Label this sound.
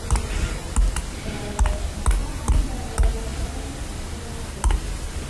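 computer mouse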